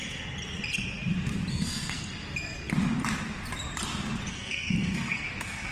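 Badminton rally: sharp racket strikes on the shuttlecock every second or so, sneakers squeaking on the wooden court floor, and the thud of players' feet landing.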